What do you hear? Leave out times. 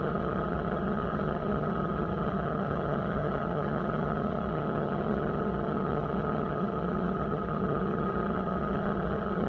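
Motorcycle engine running at a steady cruising speed with a low rush of noise underneath.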